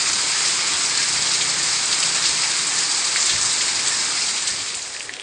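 Heavy rain pouring down steadily, a dense even hiss of the downpour on ground and trees. It drops away sharply near the end.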